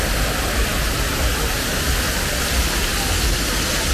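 Steady city street noise with a heavy, uneven low rumble and no clear single event.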